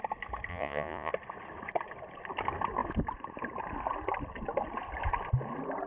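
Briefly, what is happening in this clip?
Water gurgling and sloshing, dull-sounding.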